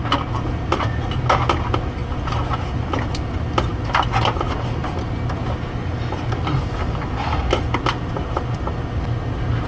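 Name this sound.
heat gun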